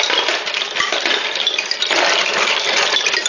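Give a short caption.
Homemade wooden marble machine running: a dense, steady clatter of glass marbles clicking against one another and rolling down its wooden zigzag ramps and lift.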